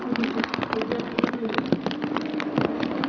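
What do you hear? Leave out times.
Car driving, its engine note slowly rising in pitch, under a dense continuous patter of crackles and ticks.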